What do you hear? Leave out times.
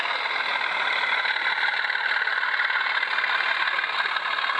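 Sound-fitted model Class 37 diesel locomotive playing its engine sound through a small on-board speaker.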